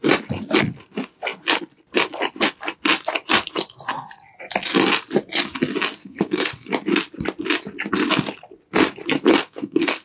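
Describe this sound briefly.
Close-miked crunching and chewing of pickled yellow radish (danmuji), with many quick crisp crunches in a row.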